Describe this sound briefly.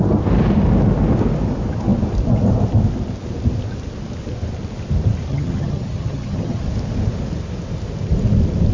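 Heavy rain and thunder.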